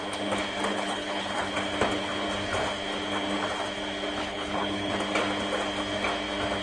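Front-loading washing machine running a wash cycle: a steady motor hum with a faint high whine, over the uneven swish and light knocks of wet clothes tumbling in the turning drum.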